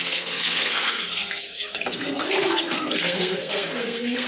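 Water splashing and sloshing as plastic dog bowls are washed by hand in a tub of water.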